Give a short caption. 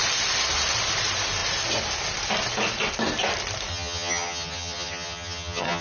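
Ragi (finger millet) dosa batter sizzling on a hot dosa pan while a ladle spreads it in circles, scraping and now and then knocking against the pan.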